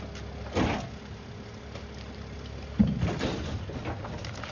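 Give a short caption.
Rear-loader garbage truck idling steadily while recyclables are tossed into its hopper.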